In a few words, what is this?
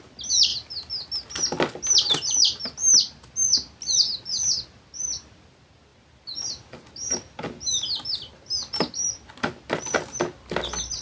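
chick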